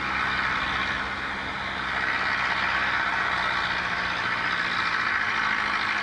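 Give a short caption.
Diesel farm tractors pulling a weight-transfer sled, the engines running hard under load.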